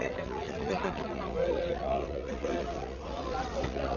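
Indistinct chatter of several people talking in the background, with no single clear voice.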